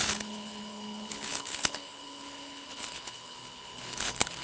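A wet wipe rubbed by hand over the wooden top panel of a cassette deck: short scrubbing and crinkling strokes with a few sharp clicks, over faint steady tones.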